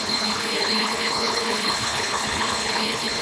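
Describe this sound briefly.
Bagless upright vacuum cleaner running steadily with a motor hum and a thin high whine, its pitch wavering a little as it is pushed back and forth over carpet, sucking up confetti and sequins.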